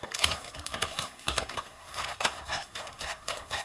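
Plastic body and coil-spring suspension of a New Bright Ram RC monster truck clicking and rattling as the truck is pressed down and rocked by hand: a run of irregular clicks, several a second.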